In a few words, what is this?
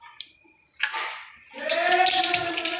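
blister pack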